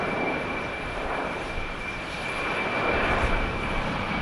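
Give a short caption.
Boeing 767-300ER's twin turbofan engines at takeoff thrust.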